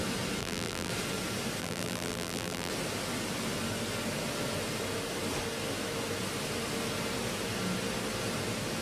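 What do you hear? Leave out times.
Machinery in a flour mill plant running: a steady whooshing hum with a few faint held tones.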